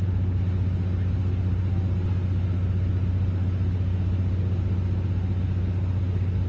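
Steady low diesel drone with a constant hum and rolling running noise, heard inside a slow-moving 12-series passenger coach.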